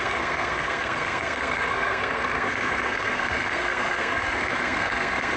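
MAS VR 4 radial arm drill running with its spindle on power feed: a steady mechanical hum from the drill head with a faint steady whine.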